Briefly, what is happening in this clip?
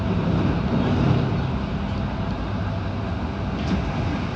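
Electric passenger train running, heard from inside the front car: a steady rumble of wheels on rails and running gear.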